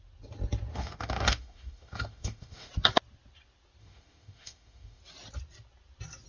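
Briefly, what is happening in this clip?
Small leather pieces and metal hand tools handled on a cutting mat.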